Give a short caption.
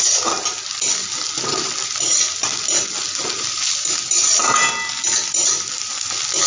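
Chopped onions sizzling in hot oil in a metal kadai while a flat metal spatula stirs and scrapes them against the pan, the onions frying toward golden brown.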